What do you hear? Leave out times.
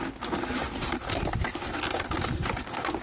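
Irregular plastic clicks, snaps and rattles as the wiring harness and its retainer clips are worked loose inside a Land Rover LR3's removed plastic front bumper cover, over a steady low rumble.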